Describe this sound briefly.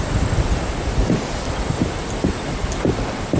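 Outdoor ambience of a steady high-pitched insect drone over a low rumble of wind on the microphone.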